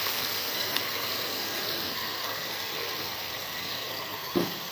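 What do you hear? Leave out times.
Onion and garlic masala with water sizzling and bubbling in a pot as chicken kofta balls are placed into it; the sizzle slowly fades.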